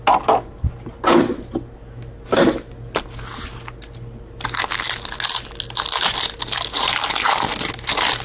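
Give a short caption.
A metal trading-card tin being handled, with sharp clicks and knocks as it is opened.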